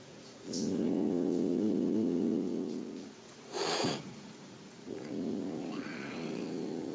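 An irritated cat growling low and steadily for a couple of seconds, hissing sharply about four seconds in with its teeth bared, then growling again: a warning to another cat.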